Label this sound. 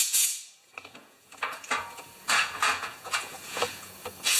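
air blow gun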